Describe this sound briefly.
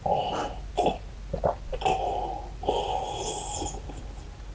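A person eating at close range: soft mouth noises, sniffs and breaths, broken by a few small sharp clicks.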